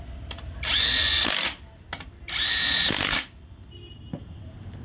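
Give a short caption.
Cordless drill with a socket running bolts down into an engine's cylinder head: about eleven short spin-ups, each whine building as the bolt seats.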